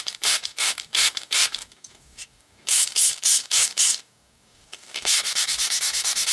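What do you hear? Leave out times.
A power sanding tool starts up.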